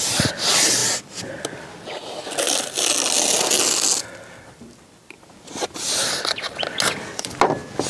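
Masking tape being pulled off the roll and rubbed down along the bottom edge of a painting board, in four scraping spells of about a second each, with a sharp tick near the end.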